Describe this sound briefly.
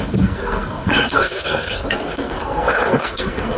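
Close-up mouth sounds of a person sucking and slurping the juice and flesh out of an orange half, in a series of short wet bursts.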